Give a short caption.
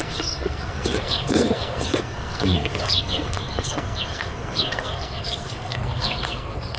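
Birds calling in an outdoor yard: many short, high chirps keep coming throughout.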